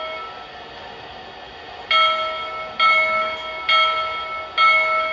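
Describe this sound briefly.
A model locomotive's sound system. It gives a short hiss of steam.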